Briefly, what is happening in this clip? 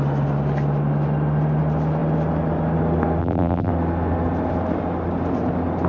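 Honda CBR650R's inline-four engine under way.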